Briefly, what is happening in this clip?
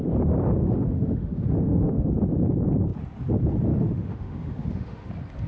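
Wind buffeting the microphone.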